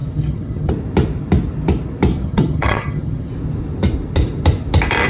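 Hand hammer striking a hot steel bar on an anvil in quick, even blows, about three a second, curling a hook into the bar's end. The blows pause briefly a little past the middle, and two of them ring out louder, the loudest near the end.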